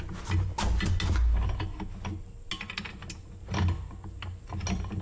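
Cast-iron parts of a Dempster windmill hand pump clicking and clanking as its handle linkage and pump rod are shifted and refitted by hand: a run of sharp metal clicks and knocks, thickest about a second in, with another strong knock near the end.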